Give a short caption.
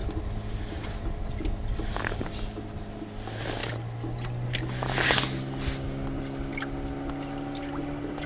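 Outboard motor running steadily.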